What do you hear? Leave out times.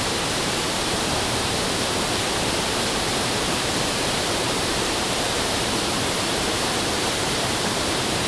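Steady, unbroken rush of a shallow river flowing over rocks.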